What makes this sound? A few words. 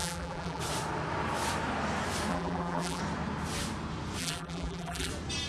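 broom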